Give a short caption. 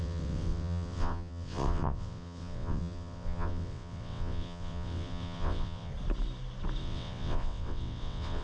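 Jet ski engine running at speed over choppy sea.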